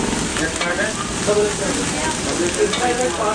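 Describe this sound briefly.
Steady sizzling of food frying.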